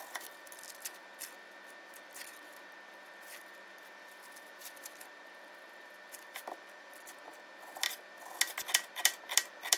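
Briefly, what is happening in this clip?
Kitchen knife work on an onion over a plastic cutting board: a few scattered clicks and handling noises.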